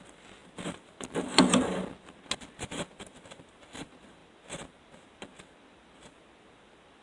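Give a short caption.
Scratching and rubbing noises against a very quiet background.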